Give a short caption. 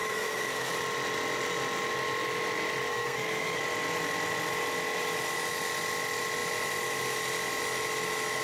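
Vincent CP-4 screw press running steadily with polymer feeding through it, its drive giving a constant whine of several steady tones over an even mechanical noise.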